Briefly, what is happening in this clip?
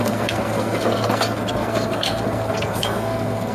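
Handcar rolling along the rails: a steady low rumble with many sharp, irregular clicks and rattles from the wheels and the pump mechanism.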